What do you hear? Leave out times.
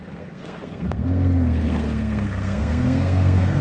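Jet ski engine running hard on the water, its pitch rising and falling again and again as the throttle is worked through turns, over the hiss of water spray.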